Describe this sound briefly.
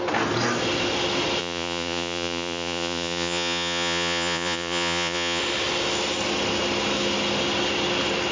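Steady running of a workshop machine.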